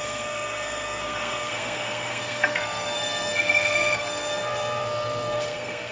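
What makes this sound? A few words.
table saw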